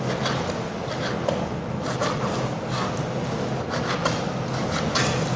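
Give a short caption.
Chef's knife cutting beef into small cubes on a plastic cutting board: soft, irregular taps of the blade on the board.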